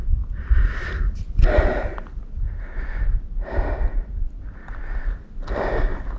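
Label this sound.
breathing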